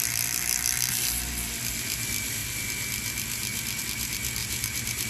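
Rotary tool spinning a 1,000-grit 1-inch sanding disc on a foam backing pad against a silver piece: a steady whir with the hiss of fine sanding on metal.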